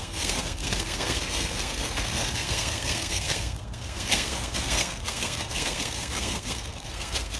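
A steady rustling hiss full of small crackles, over a low rumble, with a short dip about three and a half seconds in.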